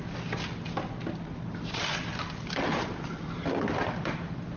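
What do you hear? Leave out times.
Plastic lower fairing of a Honda CBR600RR being pulled off and handled: irregular knocks, clatters and scrapes of hard plastic.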